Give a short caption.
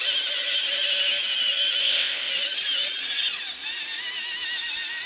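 Radio-controlled scale truck's electric motor and gears whining, the pitch rising and falling with the throttle and cutting out briefly a few times as it crawls through creek water.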